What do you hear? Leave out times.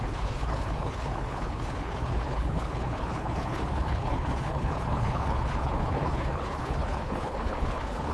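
A 1994 Fiat Elba running at road speed, heard from inside the cabin: a steady engine hum with tyre and road noise.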